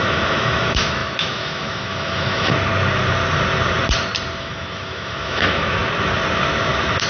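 Manual scratch-start TIG torch being struck on a steel plate: seven sharp, short snaps, about a second apart, as the tungsten touches the plate and the arc flashes and breaks, over a steady hiss.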